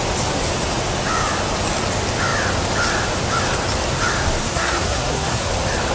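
A series of about seven short animal calls in quick succession, starting about one and a half seconds in, over a steady low outdoor rumble.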